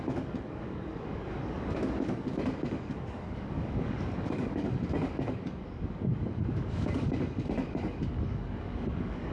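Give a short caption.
GO Transit commuter train running past.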